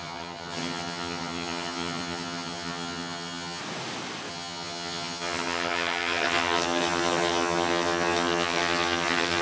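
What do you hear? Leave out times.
Rough-sea surf breaking on a pebble beach.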